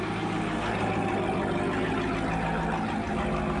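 Chevrolet Corvette C6 Z06's 7.0-litre LS7 V8 idling steadily after a cold start, a low, even drone.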